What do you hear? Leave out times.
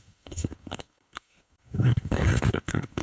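Irregular rustling and scraping of cloth against the camera's microphone as it is handled close to legs and socked feet, with a few short clicks.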